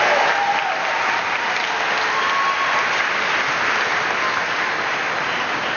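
Large crowd applauding, with a few cheers near the start; the clapping holds steady and eases slightly toward the end.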